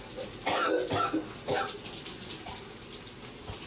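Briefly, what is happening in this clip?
Man coughing in repeated fits from a throat bug that won't let up: bursts of short coughs in quick runs with pauses between, over the steady hiss of running shower water.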